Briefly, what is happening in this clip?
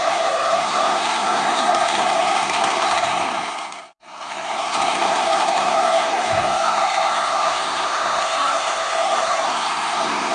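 Mechanism of a 1989 TOMY toy biplane whirring steadily as it drives the propeller, a small motor and plastic gears giving a buzzing hum.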